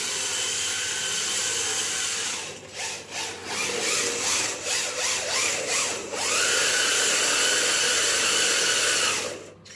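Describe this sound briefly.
FTX Banzai 4WD RC drift car's brushed electric motor whining in throttle bursts, its pitch rising and falling as it speeds up and slows, with tyre and drivetrain noise on block paving. The sound drops out briefly several times when the throttle is released.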